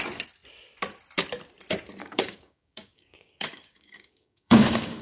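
Rocks thrown or rolled onto frozen pond ice: a string of crunching, clattering impacts, the loudest crunch about three-quarters of the way through. The ice is too thick to break through.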